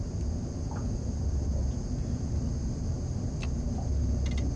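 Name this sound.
insects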